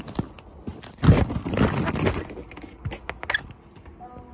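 Plastic Popsicle wrapper crinkling and crackling as it is handled and pulled open. The crackling is densest for about a second starting about a second in, then thins to scattered crackles.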